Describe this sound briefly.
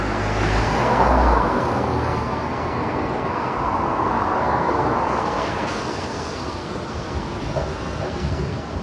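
Cars passing one after another on a wet road, each a swell of tyre hiss that rises and fades as it goes by, about five in all.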